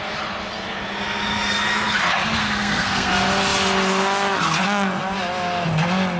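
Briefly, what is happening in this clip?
Rally car engine revving hard and dropping repeatedly as the car is driven flat out through a loose dirt and grass section.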